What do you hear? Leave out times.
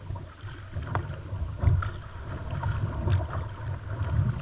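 Kayak paddling on calm water: paddle blades dipping and dripping.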